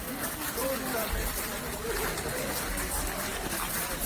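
Indistinct voices of people talking, with a patter of footsteps and wind rumbling on the microphone that swells about a second in and again near the end.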